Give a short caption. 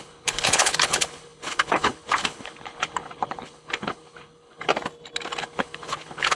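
Hand ratchet wrench clicking in quick runs as bolts are turned on an ATV plow mount plate, with short pauses and occasional sharper metal knocks between runs.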